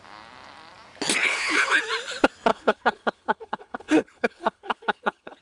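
A chimpanzee breaking wind: a long fart with a wavering pitch about a second in, then a rapid run of short sputtering pops.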